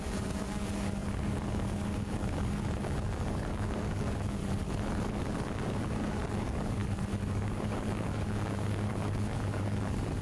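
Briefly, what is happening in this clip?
Quadcopter drone's motors and propellers buzzing steadily, the pitch of the hum shifting a few times as it manoeuvres, with some wind on the microphone.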